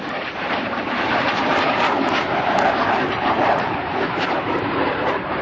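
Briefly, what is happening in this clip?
Jet noise from Blue Angels F/A-18 Hornets, a loud rushing roar from a low, close pass.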